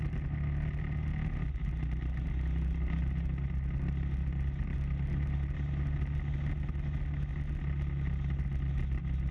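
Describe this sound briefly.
KTM 990 Adventure R's V-twin engine running under way.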